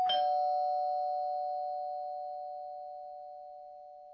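Doorbell chime: a single ding-dong, two notes about half a second apart, ringing on and fading slowly. It announces a visitor at the door.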